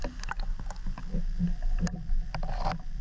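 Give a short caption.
Muffled underwater noise from a submerged GoPro: a heavy water rumble with many clicks and knocks as the water moves around the camera housing.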